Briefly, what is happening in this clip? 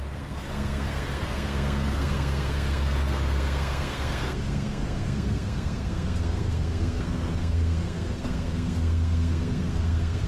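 A large waterfall, Raymondskill Falls, pouring: a steady rushing water noise.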